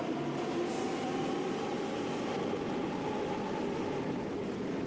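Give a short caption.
Madrid Metro train pulling out of an underground station and accelerating away. Its motor whine rises steadily in pitch over the running noise of the train on the rails.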